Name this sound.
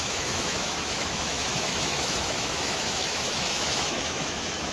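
waterfall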